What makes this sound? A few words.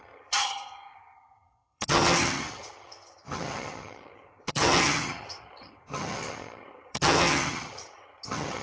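pistol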